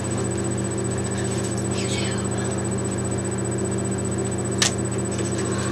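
Steady low hum of room tone, with one sharp click about four and a half seconds in.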